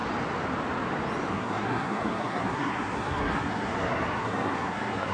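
Distant city road traffic: a steady, even noise from many cars on the streets far below.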